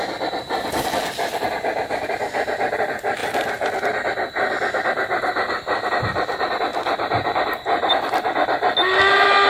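G-scale model steam locomotive running with a rapid, continuous chuffing. About eight and a half seconds in, a steady whistle blast starts and holds.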